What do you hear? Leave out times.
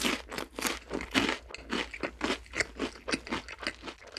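Close-miked crunching and chewing of deep-fried menbosha (shrimp toast): a long run of crisp bites and chews.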